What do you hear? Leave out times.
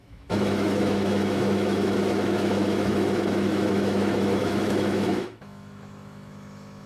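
Siemens fully automatic coffee machine brewing a latte macchiato.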